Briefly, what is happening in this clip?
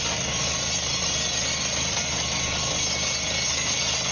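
Truck-mounted borehole drilling rig drilling a water well with compressed air. Its engine and compressor run steadily as air and rock dust blast out of the hole, with a strong high hiss over the din.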